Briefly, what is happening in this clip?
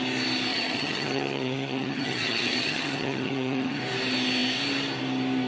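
Corded vacuum cleaner running on carpet.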